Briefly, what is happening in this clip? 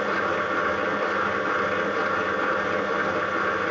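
Metal lathe running steadily while cutting a thread along a slender 1045 steel shaft, with its motor and gear train giving a steady mechanical whine.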